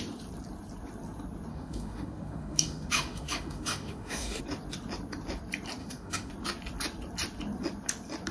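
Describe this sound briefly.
A person eating a meal of rice and pork fry close to the microphone: chewing and biting, with many short, sharp clicks and smacks at an irregular pace.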